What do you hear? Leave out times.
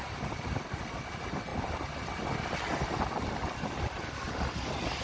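Wind buffeting the microphone of a moving open vehicle, over rumbling road and engine noise.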